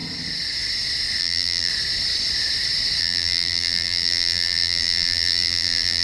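Night insect chorus, crickets trilling in a steady, unbroken high-pitched drone.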